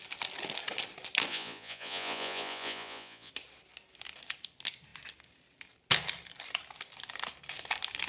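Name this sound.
snack wrapper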